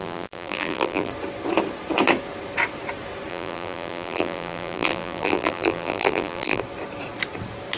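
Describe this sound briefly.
LEGO bricks being handled and pressed together: a scattered string of short, sharp plastic clicks and rattles.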